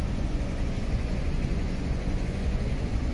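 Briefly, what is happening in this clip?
Steady low rumble of motor traffic, even throughout with no distinct events.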